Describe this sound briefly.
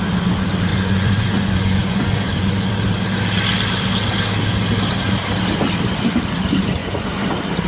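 Class 42 Warship diesel-hydraulic locomotive's engines working steadily under load, heard from an open carriage window behind it.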